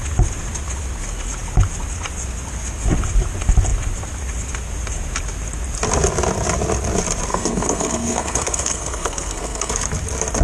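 Diesel and water pattering into a cut-down plastic canister as the fuel filter of a Chrysler Voyager 2.8 CRD is drained, the filter showing water in the fuel. Single knocks of the plastic about half a second and one and a half seconds in, a denser patter from about halfway, and a louder clatter of knocks near the end.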